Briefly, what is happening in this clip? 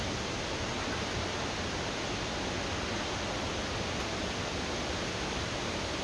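Iguazu Falls: the loud, steady rush of heavy falling water, unbroken throughout.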